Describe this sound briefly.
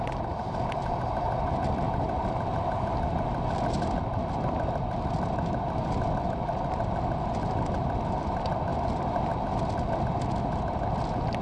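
Steady road and wind noise from a road bike riding on wet asphalt, picked up by a handlebar-mounted camera: a constant hum of tyres and rushing air, with scattered faint ticks.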